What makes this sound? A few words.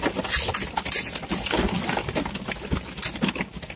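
cardboard box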